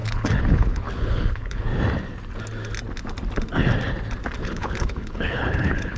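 Rocky Mountain Instinct full-suspension mountain bike rolling down a rocky dirt singletrack: tyres crunching over dirt and stones with dense irregular rattling and clattering from the bike, over a low rumble of wind on the microphone.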